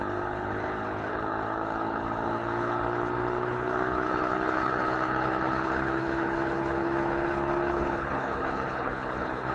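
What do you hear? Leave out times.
125cc pit bike engine running under way.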